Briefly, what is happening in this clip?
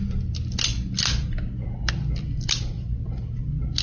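Stainless Colt Cobra .38 Special revolver being handled.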